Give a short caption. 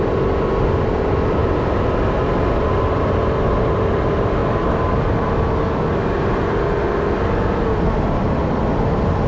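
Jeep Renegade driving at a steady pace.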